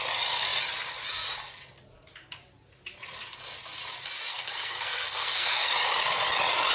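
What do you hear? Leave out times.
Toy remote-control car's small electric motor and gears whirring as it drives over a hard stone floor, its wheels scraping.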